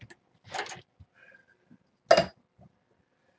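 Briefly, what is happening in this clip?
Scattered light knocks and clatter.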